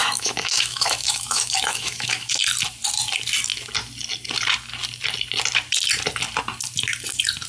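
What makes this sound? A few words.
chewing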